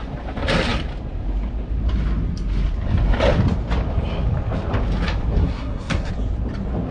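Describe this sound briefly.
Shovels scraping along a truck bed and scooping piles of split coconut halves.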